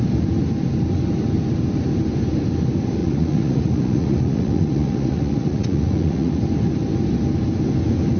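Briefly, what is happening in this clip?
Boeing 777 cabin noise heard from a window seat in flight: a steady, loud rumble of jet engines and airflow with a faint steady whine above it.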